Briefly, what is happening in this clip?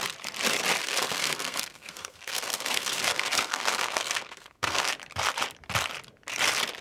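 Baking parchment crinkling and rustling as it is folded and pressed by hand over a layer of caramelized chopped nuts, with brittle crackling from the hardened nut mix; it comes in long irregular stretches with brief pauses.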